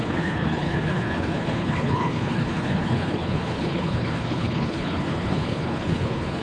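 Distant city traffic heard from high above a busy avenue: a steady low rumble, with a few faint high tones drifting over it.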